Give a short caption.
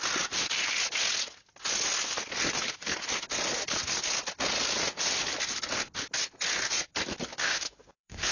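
A 60-grit sanding disc rubbed by hand over the rusty metal tubes of an ATV rack: rasping sandpaper strokes, sped up and chopped into short pieces with abrupt cuts and brief gaps.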